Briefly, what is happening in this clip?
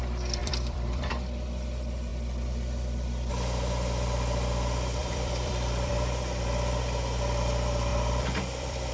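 Heavy diesel engine of earthmoving machinery running steadily at low revs, with a few sharp knocks.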